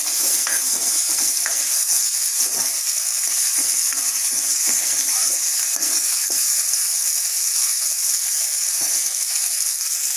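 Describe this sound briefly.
Shallots, tomatoes and dried red chillies sizzling in hot oil in a metal kadai while a spatula scrapes and stirs them.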